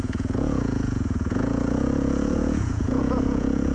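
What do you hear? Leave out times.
Dirt bike engine running under way on a trail, its pitch rising and falling with the throttle.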